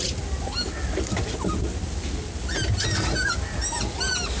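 Siberian husky puppies whimpering in short, high-pitched squeaks, the calls coming thicker from about two and a half seconds in.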